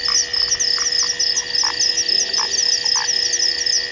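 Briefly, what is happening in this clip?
Frog chorus: a dense, rapid high trilling over a steady lower call, with short clicking notes in loose clusters.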